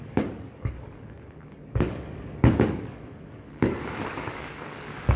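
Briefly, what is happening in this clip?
Aerial fireworks shells launching and bursting one after another.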